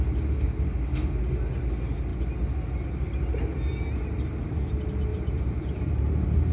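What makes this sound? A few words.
excavator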